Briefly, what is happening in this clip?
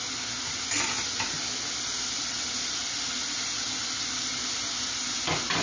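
Ground cabbage and vegetables frying in a pot with a steady sizzle.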